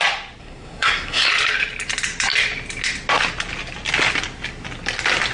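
Foil and plastic packaging crinkling as it is handled, in irregular short bursts with a few sharp clicks.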